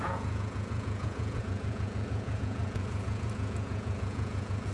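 A steady, loud, throbbing low drone of an engine running at idle, with a short rustle of paper being handled right at the start.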